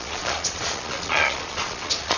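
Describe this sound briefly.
Steady rain falling and dripping, with scattered sharp drip ticks.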